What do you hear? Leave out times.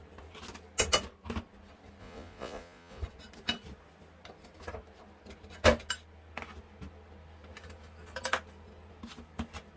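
Pliers and rusty metal parts of an antique Salter spring balance being handled on a workbench as the scale is taken apart.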